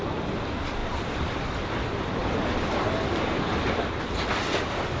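Steady rushing wind on the microphone over the wash of open water.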